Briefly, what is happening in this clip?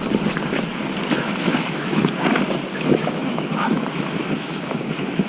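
Wind noise on a helmet camera's microphone as an enduro motorcycle rolls down a leaf-covered forest trail, with scattered knocks and rustles from the tyres over the ground.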